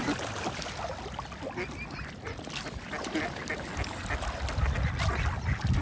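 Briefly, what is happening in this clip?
A flock of mallard ducks quacking and dabbling in the water as they feed, with short high calls scattered through.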